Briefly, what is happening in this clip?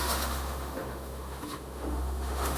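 Excavator diesel engine running steadily, with repeated cracks and crunches of building debris being smashed and moved during demolition.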